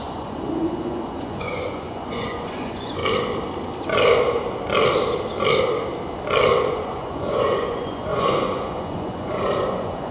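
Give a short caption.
Fallow deer buck giving its rutting groan.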